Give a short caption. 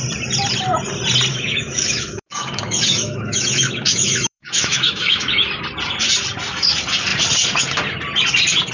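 Many small cage birds chirping busily and without pause, dropping out suddenly for a moment several times.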